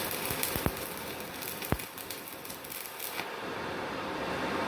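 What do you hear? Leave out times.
Stick (MMA) welding arc crackling and sputtering.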